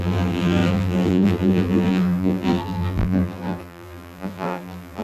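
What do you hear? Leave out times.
Handling noise from plastic toy figures being moved and set down by hand.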